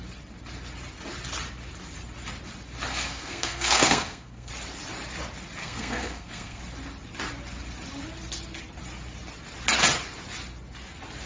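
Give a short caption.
Bubble wrap being handled and pulled open by hand: a running plastic rustle and crinkle, with a few louder crackling bursts.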